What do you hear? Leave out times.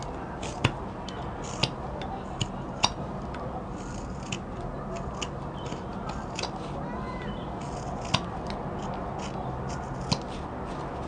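Carving knife slicing small chips off a wooden block by hand: a string of faint, crisp snicks at irregular intervals, about a dozen in all.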